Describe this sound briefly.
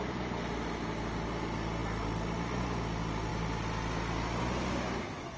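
JCB backhoe loader's diesel engine running and revving as the front bucket works, its pitch rising and falling.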